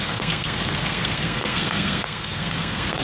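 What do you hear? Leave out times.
Rain falling on leaves and the ground, with many separate drops heard as irregular sharp ticks over a steady hiss.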